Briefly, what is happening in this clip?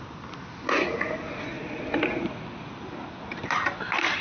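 Scattered sharp knocks and clacks over a quiet background.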